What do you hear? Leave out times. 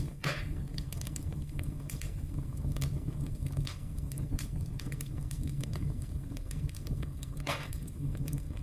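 Wood campfire crackling: frequent small pops and snaps over a steady low rumble.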